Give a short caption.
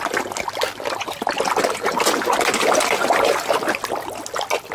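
Water trickling and bubbling in an uneven stream, with scattered small pops and swelling louder a couple of times.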